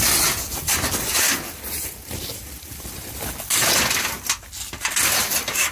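A woven sleeping mat rustling and scraping as it is pulled and lifted across a corrugated roofing sheet, in several short noisy bursts, the loudest about three and a half seconds in.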